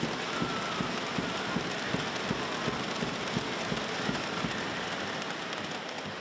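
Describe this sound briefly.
Many children striking and shaking homemade percussion instruments made from recycled material, together making a dense, rapid crackling clatter that imitates a mascletà firecracker barrage.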